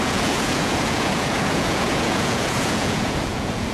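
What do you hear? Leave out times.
Tokaido Shinkansen N700-series train passing through the station at very high speed on the through track.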